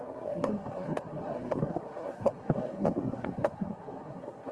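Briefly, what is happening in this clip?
Skateboard wheels rolling on concrete: a steady rumble broken by frequent sharp clicks.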